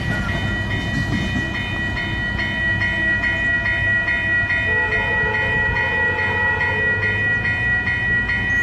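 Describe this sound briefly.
Diesel locomotive air horn sounding three blasts as a train passes.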